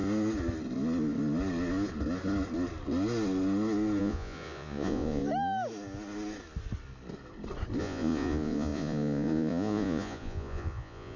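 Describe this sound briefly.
Yamaha 250 two-stroke dirt bike engine heard on board while riding a track, revving up and falling back over and over as the throttle is opened and shut.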